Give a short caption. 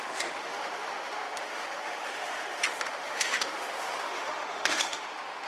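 Handheld gas torch hissing steadily as its blue flame heats a steel clutch pedal clamped in a vise, softening the bend so it can be straightened. Four sharp clicks cut through the hiss.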